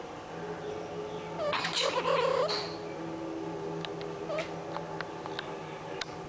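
Female cat in heat giving one yowling call about two seconds in, lasting about a second; a few faint clicks follow and a sharp tick comes near the end.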